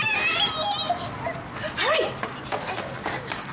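A small child's high-pitched squeals and excited vocalising, the pitch bending up and down, with a few light taps in the second half.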